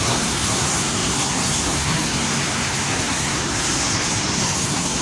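Rushing water: a steady, even hiss with no breaks.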